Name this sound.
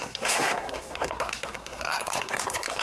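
plastic packaging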